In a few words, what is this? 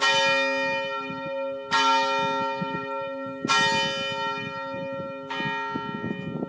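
church bell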